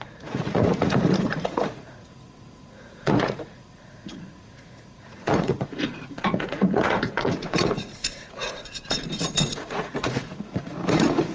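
Objects being handled and knocked together on a hard surface: irregular clattering and thudding in several bursts, with two sharp single knocks about three and a half and five and a half seconds in.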